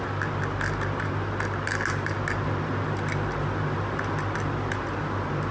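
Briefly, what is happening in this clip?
Small hard-plastic toy pieces clicking and tapping as they are handled.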